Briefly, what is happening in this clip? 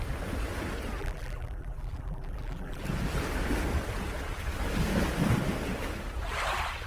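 Ocean surf: waves washing in and drawing back.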